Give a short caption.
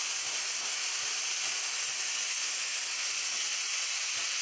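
Steam locomotive hissing steadily at a standstill.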